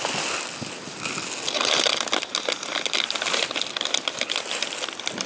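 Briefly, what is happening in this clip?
Crinkling, crackling handling noise close to the microphone.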